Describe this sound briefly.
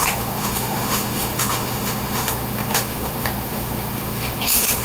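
Gold foil origami paper crinkling and crackling faintly as fingers fold and pinch it, in scattered short ticks.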